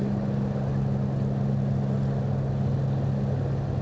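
Large cargo ship's engines running with a steady low drone: two constant hum tones under a wash of noise.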